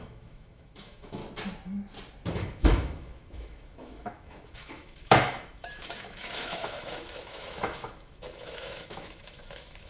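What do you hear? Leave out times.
Kitchen handling sounds: clinks and knocks of a drinking glass and utensils on the countertop.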